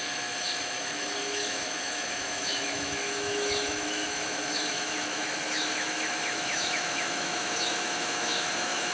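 Old Breezemaker box fan running steadily, its motor humming under the whoosh of the blades. Birds chirp faintly in the background.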